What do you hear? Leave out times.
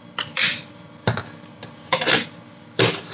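Hard plastic flour canisters and their lids being handled on a kitchen counter: about ten short, sharp clicks and knocks.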